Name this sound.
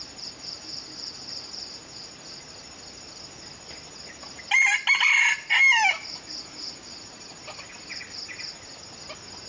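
junglefowl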